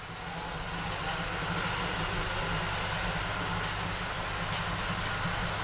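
A steady low rumble under an even hiss, fading in over the first second and then holding.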